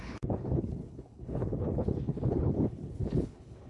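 Wind buffeting an outdoor microphone in irregular low rumbling gusts, after a brief drop-out about half a second in.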